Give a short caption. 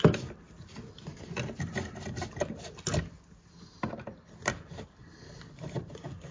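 Screwdriver working the mounting screws of wall switches and the switches' metal yokes being worked loose: faint, irregular small clicks, scrapes and rattles of metal on metal and plastic.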